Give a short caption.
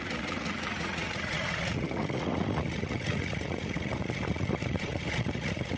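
Hyundai diesel engine being cranked by its starter motor in three tries.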